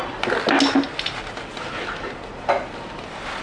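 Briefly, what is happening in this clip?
Cloth rubbed by hand over the Harley-Davidson Aermacchi Sprint 350's aluminium engine side cover while polishing it, heard as bursts of scrubbing with a few sharp knocks.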